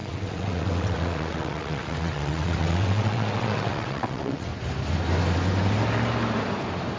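Nissan GQ Patrol's engine working under load at crawling speed through deep, muddy ruts. It revs up twice, about two and a half seconds in and again about five and a half seconds in, settling back between.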